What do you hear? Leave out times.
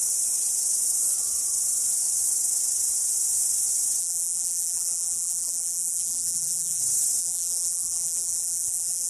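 Steady, high-pitched insect chorus that runs without a break, with faint low rumbles underneath.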